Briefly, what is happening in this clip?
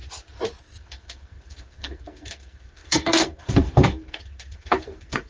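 Irregular knocks, clinks and handling noises of cups and containers being set down and moved on a wooden counter.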